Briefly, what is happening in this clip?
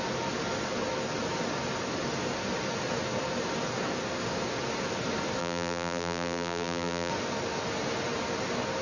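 Stone flour mill plant machinery running: a steady, even whir with a constant hum tone.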